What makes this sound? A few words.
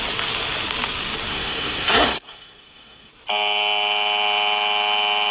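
buzzer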